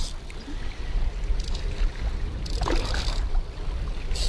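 Small offshore fishing boat on choppy open water: a constant heavy low rumble of wind buffeting the microphone, broken by four irregular bursts of hissing water splashing against the hull.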